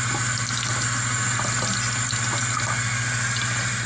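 Water running from a sink faucet, splashing over a plant's stem and roots held under the stream to rinse the soil off. The tap is shut off suddenly near the end.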